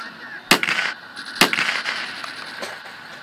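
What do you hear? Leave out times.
Gunfire.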